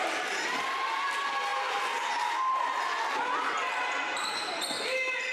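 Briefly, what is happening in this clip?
Live sound of basketball play on a gym floor: the ball bouncing, with voices and other game noise in the echoing hall.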